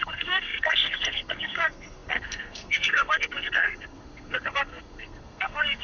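Speech heard over a telephone: a voice talking on the other end of a call, sounding thin through the phone.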